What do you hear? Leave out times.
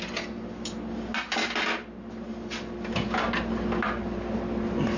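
Metal kitchen tongs clinking and a Black & Decker toaster oven's door and rack clanking as a roasted pepper is lifted out and the oven is shut. It is a scattered series of sharp clinks and clanks over a steady hum.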